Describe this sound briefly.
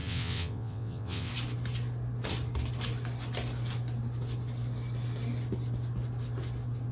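Hands pressing and patting pizza dough on floured parchment paper: soft rustling of dough and paper.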